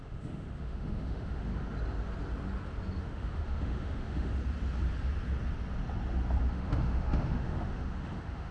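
A motor vehicle passing close by on the street: its low noise grows louder to a peak about six and a half to seven and a half seconds in, then fades.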